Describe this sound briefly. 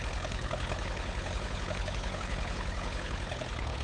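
Allis-Chalmers WD tractor engine running, rough and poorly: the owner wants the engine replaced.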